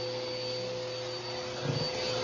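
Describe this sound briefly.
Vacuum cleaner running steadily, its hose nozzle sucking along the floor, with a constant motor hum and a thin high whine.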